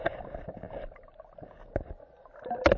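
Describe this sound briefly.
Muffled underwater sound picked up by a camera in a waterproof housing: water surge and gurgling, scattered with small clicks and knocks.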